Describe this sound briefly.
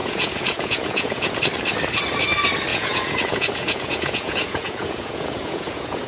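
Pug in labour panting rapidly and steadily, the fast, breathy panting of a whelping bitch.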